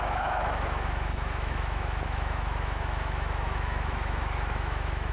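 Steady low hum and hiss from an old optical film soundtrack, with a brief rush of noise at the start.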